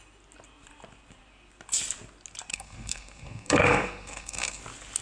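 Handling noises close to the microphone: a short hiss about two seconds in, then a loud thump with a rustle just before four seconds as the phone is moved, followed by a few light clicks.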